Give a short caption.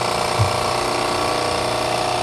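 Turmix Nespresso capsule machine's vibration pump buzzing steadily as it pushes descaling solution through the machine.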